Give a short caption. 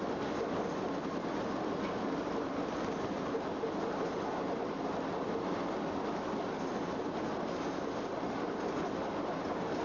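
Steady running noise inside the cab of Class 87 electric locomotive 87033 at speed: wheels on the rails and the locomotive's machinery giving a continuous drone.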